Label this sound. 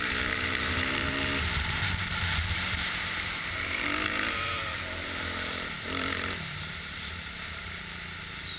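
motorcycle engine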